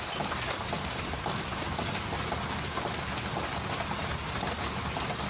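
Light rain pattering on a paved garden path and leaves, with scattered drops ticking irregularly, several a second.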